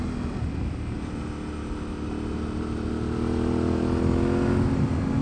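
Yamaha Ténéré 700's parallel-twin engine running through a full aftermarket exhaust (Akrapovic header, Scorpion slip-on can) while the bike is ridden. The engine note drops about half a second in, then rises steadily for a few seconds as it accelerates, and levels off near the end.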